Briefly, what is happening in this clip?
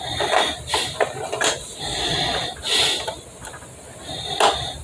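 Small screwdriver working a screw out of a toy RC bus's plastic battery cover: irregular light clicks, taps and scrapes of metal on plastic, with soft breathing between them.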